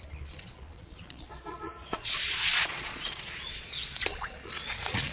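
Rural outdoor ambience: a chicken clucks briefly, small birds chirp now and then, and a short rush of rustling noise comes about two seconds in.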